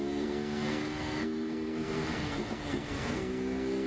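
Motorcycle engine running at steady revs while riding, with wind rush on the microphone. The even engine note breaks up for about a second past the middle, then comes back at the same pitch.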